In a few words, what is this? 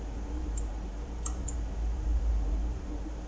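computer mouse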